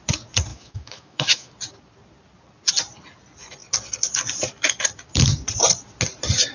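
Trading cards and their packaging being handled: scattered short clicks, scrapes and rustles, with a louder knock right at the start and another about five and a half seconds in.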